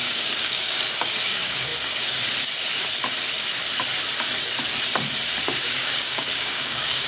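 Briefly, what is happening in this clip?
Pork chunks sizzling steadily as they sauté in a nonstick pot, stirred with a wooden spatula that clicks and scrapes against the pot many times.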